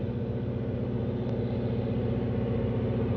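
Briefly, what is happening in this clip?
Two HŽ series 2062 diesel-electric locomotives working hard under load as they haul a heavy freight train uphill. The engines run with a steady drone and grow gradually louder as the train approaches.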